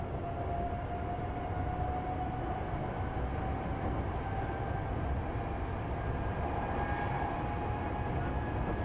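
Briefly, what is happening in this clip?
Kintetsu 6020 series electric train running, with a whine from its traction motors and gears rising steadily in pitch as the train picks up speed.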